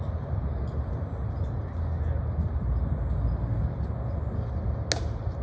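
Steady low outdoor rumble of field noise, with a single sharp crack of a baseball impact about five seconds in.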